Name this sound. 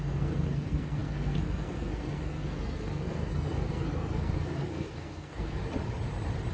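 power seat motor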